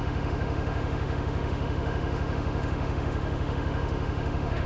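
An engine running steadily, with a fast, even low pulse.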